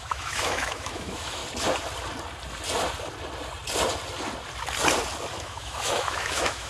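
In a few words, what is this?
water splash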